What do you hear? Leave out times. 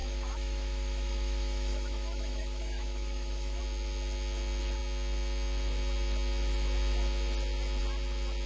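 Steady electrical mains hum.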